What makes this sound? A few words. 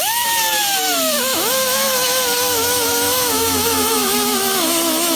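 die grinder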